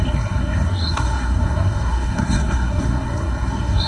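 A single sharp click of a golf club striking a ball about a second in, against a low steady rumble of wind. A small bird chirps in quick repeated notes at the start and again near the end.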